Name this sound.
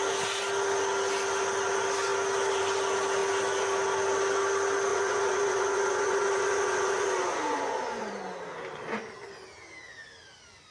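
vacuum cleaner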